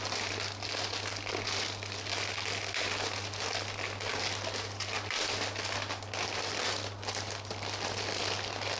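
Thin plastic bags holding model-kit runners being handled, a continuous crinkling with sharper crackles now and then, dying down near the end.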